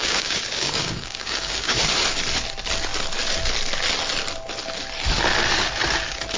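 Plastic Lego parts bag crinkling as loose Lego Technic pieces are dumped out, with many small plastic clicks and clatters.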